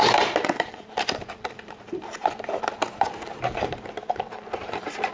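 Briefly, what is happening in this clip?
A clear plastic packaging sleeve sliding and scraping off a small cardboard box.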